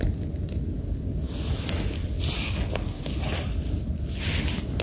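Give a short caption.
Wood fire in a slotted log torch crackling with scattered sharp pops, over a steady low noise.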